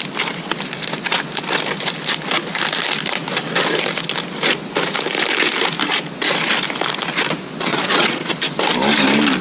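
Aluminium foil crinkling and rustling as a foil-wrapped baked apple is peeled open by hand, a dense run of crackles that is loudest about halfway through.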